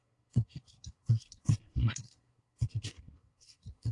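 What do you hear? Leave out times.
Stylus tapping and scratching on a touchscreen while equations are handwritten.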